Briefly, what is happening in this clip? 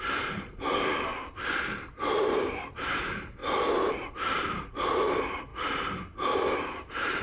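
A man panting hard through an open mouth after an intense round of heavy-bag punching.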